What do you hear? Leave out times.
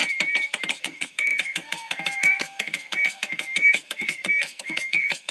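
Fast, steady rhythmic clicking or rattling, with short high tones recurring over it: the soundtrack of a traditional dance video playing over a video call.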